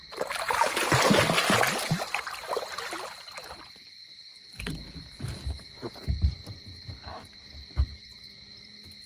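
Hooked catfish thrashing and splashing at the water's surface as it is hauled out, a loud splashing that lasts about three seconds, then a series of separate thumps and slaps as it flops on the boat's metal diamond-plate deck.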